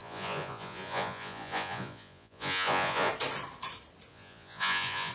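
Irregular handling noises: light knocks, scrapes and rustles, with two louder scraping bursts about two and a half and four and a half seconds in, the second carrying a brief squeak.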